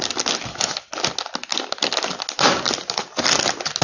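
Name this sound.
plastic bag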